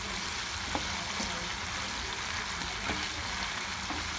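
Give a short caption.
Pressure-cooked mutton pieces frying in hot oil in a frying pan.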